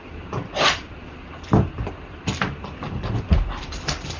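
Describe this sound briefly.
A cardboard trading card box being handled and opened by hand: scattered knocks, taps and scrapes of cardboard against hands and table.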